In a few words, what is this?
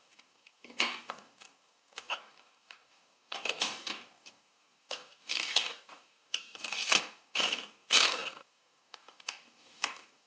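plastic bricks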